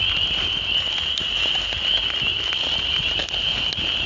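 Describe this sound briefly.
Campfire crackling and popping under steaks on a wire grill, over a loud, steady, high-pitched shimmering drone.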